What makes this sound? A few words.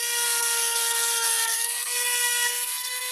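orbital sander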